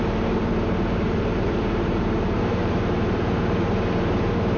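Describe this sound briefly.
Steady drone of a light aircraft's piston engine and propeller heard inside the cockpit, picked up by a dash camera's microphone.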